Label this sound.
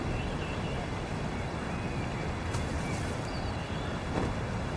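outdoor ambience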